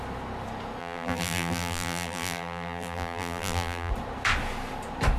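Cardboard box and packaging being handled during an unboxing: rustling and scraping about a second in, then scattered sharp clicks, the loudest a little before the end.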